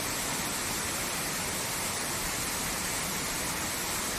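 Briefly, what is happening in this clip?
Waterfall cascading down a rock face into a shallow pool: a steady, even rush of falling water.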